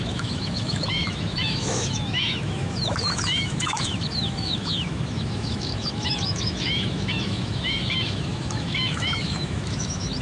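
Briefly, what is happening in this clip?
Splashing footsteps of a person wading through shallow water.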